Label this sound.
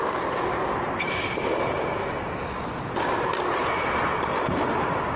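tennis ball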